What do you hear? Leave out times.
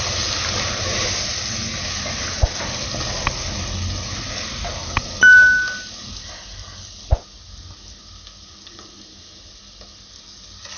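Sliced onions and spices sizzling in hot oil in a pressure cooker while a silicone spatula stirs them.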